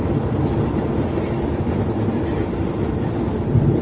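Jet engines of a Ryanair Boeing 737 at climb power, heard inside the passenger cabin as a steady low noise, with a brief louder low bump about three and a half seconds in.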